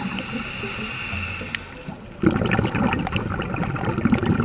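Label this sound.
scuba breathing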